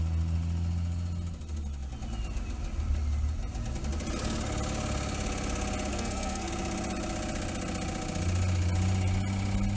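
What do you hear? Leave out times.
Cummins diesel pickup engine running and revved up and down several times, with a turbo whistle rising and falling along with it.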